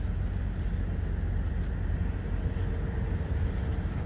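Steady low drone of idling vehicle engines, with a thin, steady high whine above it.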